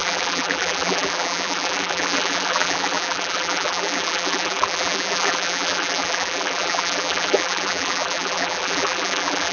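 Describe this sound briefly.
Small rocky stream rushing over stones in white-water cascades: a loud, steady, even rush of water.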